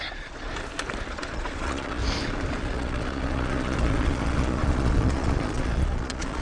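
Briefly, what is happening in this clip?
Mountain bike descending a dirt singletrack: tyres rolling and crunching over dirt and gravel, the bike rattling over bumps, and the rear hub's freewheel ticking while coasting, over a low rumble of wind on the microphone. Three louder rushes of noise stand out.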